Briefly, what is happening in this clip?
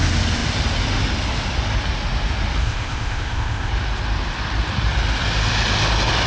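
Street traffic.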